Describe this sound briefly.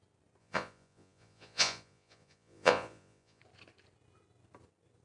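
Small plastic jars of glitter paint set down one by one on a paper-covered tabletop.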